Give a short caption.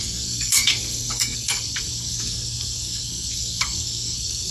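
Small wrench working a bolt on a steel ladder-stand section.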